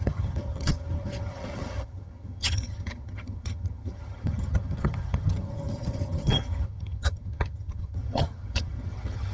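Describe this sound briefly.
Small metal watch-case parts clicking and tapping as they are handled and seated on a bench press: a string of sharp, irregular clicks, several of them loud.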